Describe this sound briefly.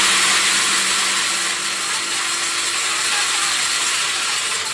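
Hammer mill running and grinding maize kernels: a loud, steady grinding rush over a constant motor hum.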